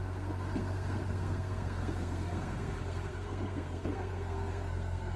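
CAT E70B hydraulic excavator's diesel engine running with a steady low drone while the machine swings and dumps its bucket of soil.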